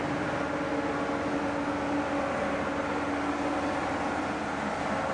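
Steady machinery din in a superyacht's engine room underway, from running diesel engines and auxiliary plant: a dense hum with several steady tones, one of which fades out about two seconds in.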